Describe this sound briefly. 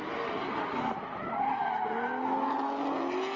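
Drift cars sliding around a cone course: engines revving up and down again and again over the squeal and hiss of skidding tires.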